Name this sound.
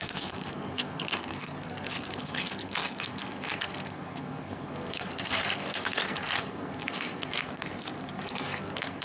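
handling noise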